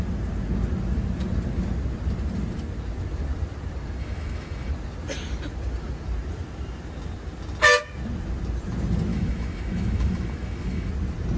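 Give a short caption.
Moving bus running on the road, a steady low engine and road rumble.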